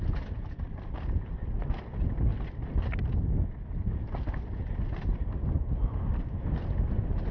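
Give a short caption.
Wind noise on a helmet-mounted camera's microphone during a fast downhill mountain-bike descent, with the rumble of tyres over dirt and rocks and frequent sharp clicks and knocks of the bike rattling over rough ground.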